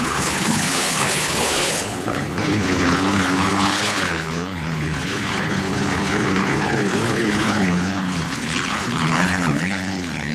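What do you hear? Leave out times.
Motocross bike engines revving hard, pitch climbing and dropping again and again as the riders accelerate, shift and back off on the dirt track.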